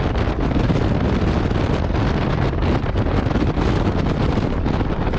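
Loud, steady wind buffeting on the microphone of an Audi RS3 driven at speed on a race track, with the car's running noise underneath.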